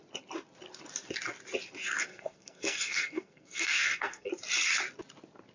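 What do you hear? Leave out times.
Close-miked eating of crispy deep-fried food: irregular crunching bites of a breaded chicken cutlet and a fried twisted doughnut, with chewing between.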